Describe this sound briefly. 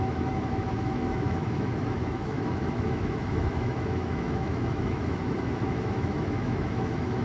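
Steady low rumble of background noise with a faint, constant whine over it, unchanging throughout.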